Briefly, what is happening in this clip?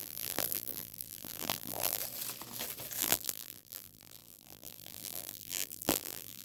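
Plastic wrapping crinkling and tearing as it is pulled off a VHS tape case.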